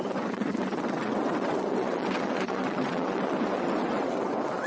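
Wind rushing steadily over the microphone with road noise from a moving motorbike. A short high whistling tone, rising then falling, sounds at the very start and again at the end.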